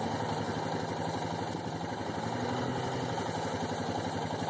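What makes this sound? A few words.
car engine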